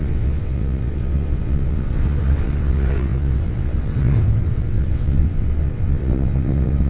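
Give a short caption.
Wind buffeting the microphone over the steady drone of a moving vehicle's engine and road noise while travelling along a road.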